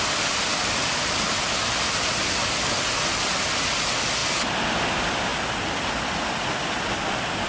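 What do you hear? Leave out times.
Waterfall.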